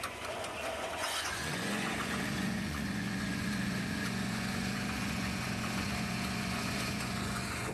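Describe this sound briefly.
Inboard engine of a classic wooden runabout being cranked with the starter.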